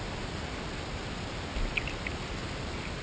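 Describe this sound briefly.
Underwater recording with a steady hiss and a few scattered sharp clicks.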